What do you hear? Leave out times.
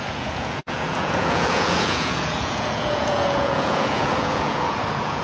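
Outdoor road traffic noise.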